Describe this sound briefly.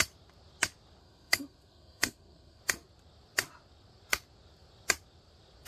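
A hammer striking the head of a 40 cm steel ground pin, driving it into the soil.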